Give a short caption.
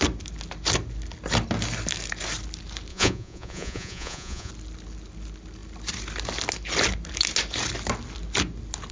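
Glossy slime squeezed, stretched and folded by hand, giving irregular sticky clicks and pops as it pulls apart and squishes, with quieter stretches between clusters.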